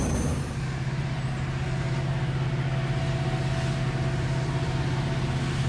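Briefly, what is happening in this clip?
Freight train of loaded container flatcars rolling past.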